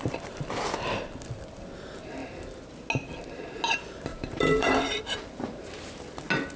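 Kitchen knife cutting through empanadas on a ceramic plate: scattered clicks and scrapes of the blade on the plate, the busiest run about four and a half seconds in and two more near the end.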